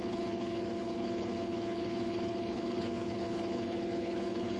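Milk truck's engine-driven milk pump running steadily while it pumps milk out of a farm bulk tank: a loud, even drone with a strong steady hum.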